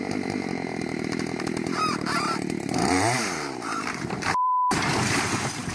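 Small chainsaw running as it cuts down into an old straw-and-earth wall, its pitch dipping and recovering about three seconds in. A censor bleep cuts in about four and a half seconds in, followed by louder rough noise.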